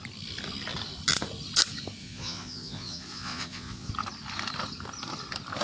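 Plastic toy tractor and toy front loader being handled and pushed on dirt: ratcheting clicks and rattles of the plastic parts, with two sharp clicks about one to one and a half seconds in.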